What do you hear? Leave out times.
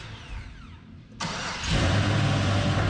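Freshly rebuilt LS V8 in a Cadillac CTS-V cranking roughly.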